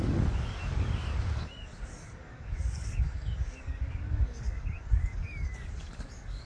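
Small songbirds chirping over and over in short rising and falling calls, with wind buffeting the microphone as a low rumble that is strongest for the first second and a half, then eases.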